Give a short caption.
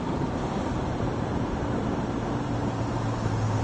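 Motorcycle engine running under way, heard from the bike with wind and road noise.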